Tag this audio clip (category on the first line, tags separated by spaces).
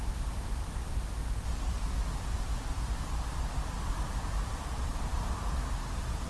Soundscapes > Nature
soundscape natural-soundscape phenological-recording field-recording meadow alice-holt-forest nature raspberry-pi